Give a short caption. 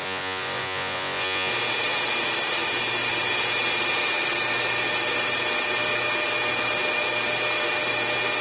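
Dual small DC fans of a homemade 12 V heater running steadily, blowing air through two PTC ceramic heating elements as a steady rush of air. In the first part there is a faint high whine.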